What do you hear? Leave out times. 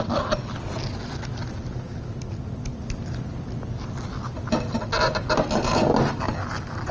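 Hand Phillips screwdriver driving screws through a metal mounting bracket into the sheet-metal top of a window air conditioner.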